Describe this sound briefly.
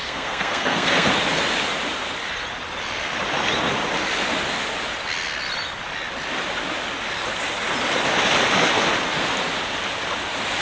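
Small waves washing in on the shore.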